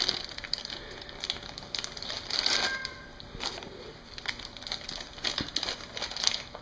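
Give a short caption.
Packaging being handled: crinkling and crushing of wrapping with scattered clicks and knocks, coming and going in short bouts.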